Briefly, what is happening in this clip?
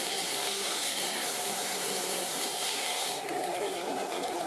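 Bench grinder motor running with a steady hum while rusty steel bayonet parts are pressed against the spinning wheel, giving a harsh grinding noise that comes and goes as the metal touches.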